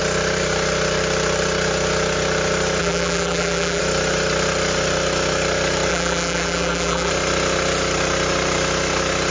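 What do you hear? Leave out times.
Small engine-driven water pump running steadily, with water gushing from its discharge hose.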